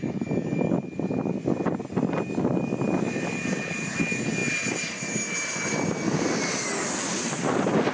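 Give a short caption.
Landing airplane coming in low and passing overhead.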